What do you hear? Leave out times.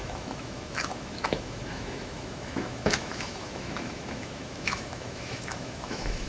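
Close-miked chewing of soft whipped-cream strawberry roll cake, with scattered sharp clicks.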